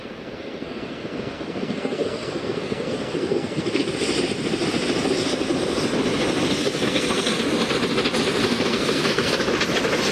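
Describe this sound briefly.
The LNER A3 Pacific Flying Scotsman works hard up the steep Lickey Incline with a train of coaches.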